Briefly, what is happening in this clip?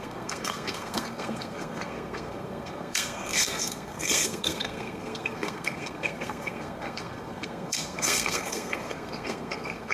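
Close-miked slurping of spicy cold bibim noodles in repeated loud bursts, with chewing and small clicks between them.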